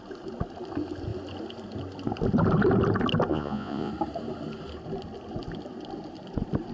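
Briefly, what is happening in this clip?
Scuba diver's exhaled breath bubbling out of the regulator, heard underwater.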